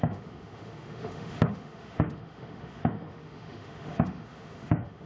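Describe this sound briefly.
Aerial fireworks display.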